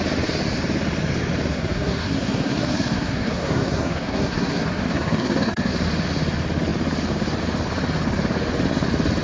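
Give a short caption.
Navy MH-60 Seahawk helicopter running on a carrier flight deck, a steady turbine and rotor noise.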